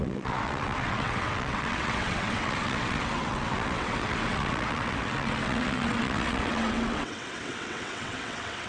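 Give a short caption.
Road traffic: cars driving past on a town road, a steady wash of engine and tyre noise.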